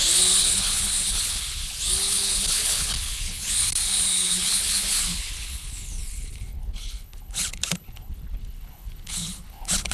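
Handheld electric drill running in three bursts of about a second and a half each, its whine rising at the start of each burst as the motor spins up, boring into wooden battens. Near the end it runs in several short, sharp bursts, driving screws into the battens.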